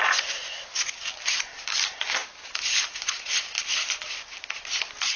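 A small stack of Pokémon trading cards being handled, the cards sliding and flicking over one another in a run of quick, irregular swishes and clicks.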